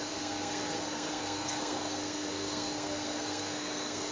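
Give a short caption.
Double-layer co-extrusion line running: a loud, steady whir of its motors and blowers.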